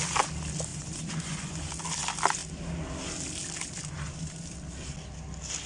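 Crumbly gravel-and-sand chunks crushed by hand, with gritty crunching as the crumbs shower and splash into a basin of water. A sharper crack comes about two seconds in.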